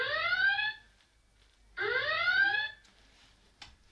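Red-alert klaxon played through an Amazon Echo Dot speaker: a rising whoop about a second long, repeating every two seconds; two full whoops, with a third starting at the very end.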